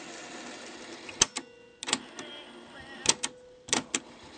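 Panasonic RE-6600 cassette mechanism whirring steadily in fast forward, then about a second and a half in the piano-key transport buttons clunk down and back up, about eight sharp clicks in pairs, with the whir dropping out between them.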